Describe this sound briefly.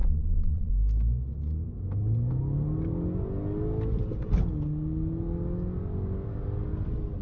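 2014 VW GTI's turbocharged 2.0 TSI four-cylinder accelerating hard from a standstill, heard from inside the cabin.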